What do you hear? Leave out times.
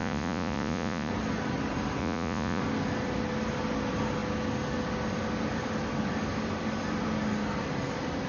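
Automatic horizontal hydraulic baler running, a steady machine hum with several held tones from its motor and hydraulic pump.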